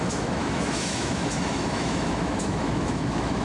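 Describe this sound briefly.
Freight train rolling past at close range: a steady rumble with repeated clicks of steel wheels passing over rail joints.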